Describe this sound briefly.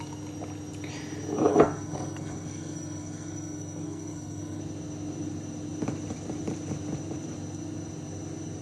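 Steady electrical hum with a faint high whine, broken by a few light knocks and handling noises.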